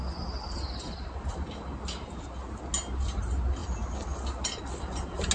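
Two-row garden gridder being rolled along a soil bed, giving a few light, irregular clicks and clinks as it lumps along, the loudest near the end, over a low outdoor rumble.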